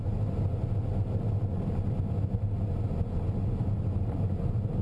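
Steady rush of airflow around an ASW-19B glider's canopy, heard from inside the cockpit on final approach just above the runway.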